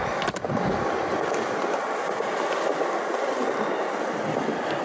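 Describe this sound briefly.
Skateboard wheels rolling on smooth concrete, a steady rumble, broken now and then by sharp clacks of a board hitting the ground.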